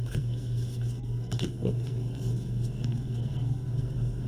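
Stiff glossy Bowman Chrome trading cards being flicked and slid against each other in the hands, giving a few short clicks and rustles, the sharpest about one and a half seconds in, over a steady low hum.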